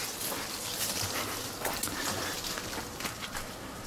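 Soft rustling of leaves with a few light clicks and snaps as a handheld camera brushes through a strawberry guava bush.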